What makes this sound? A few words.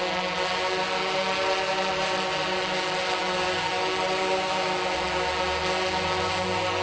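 multirotor drone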